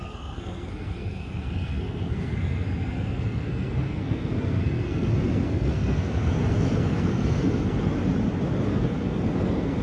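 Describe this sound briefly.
Helsinki metro train running past the platform.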